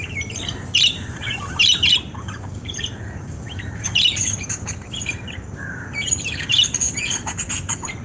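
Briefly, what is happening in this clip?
Pet budgerigars chirping and chattering: short, sharp, high chirps and squawks at irregular intervals, a few of them clustered and louder than the rest.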